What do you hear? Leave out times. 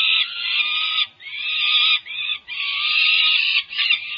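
Peregrine falcon chicks, about five weeks old, giving harsh, raspy food-begging screams at a feeding. The calls come in an almost unbroken chain of short bursts with only a couple of brief pauses.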